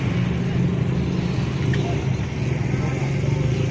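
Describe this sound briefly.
Truck engine idling steadily.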